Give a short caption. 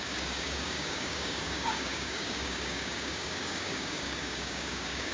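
Mother's Yoga Rose Bada Peafowl ground fountain firework spraying sparks from five nozzles with a steady, loud hiss throughout its burn.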